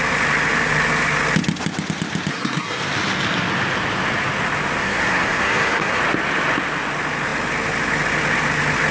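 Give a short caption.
Machine guns firing several short bursts of rapid automatic fire, over the steady running of military vehicle engines.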